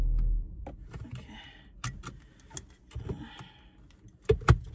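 Car engine idling with a steady low hum, switched off about half a second in. Then keys jangling, small clicks and rustling of clothing as the driver moves in the seat, and two sharp knocks close together near the end.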